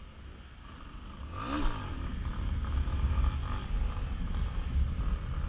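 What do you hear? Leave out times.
Motorcycle engine revving up hard.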